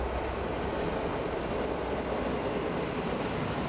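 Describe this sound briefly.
Two EMD diesel-electric locomotives, a G26CU leading a G16, hauling a freight train past at close range. A deep engine drone builds as they approach.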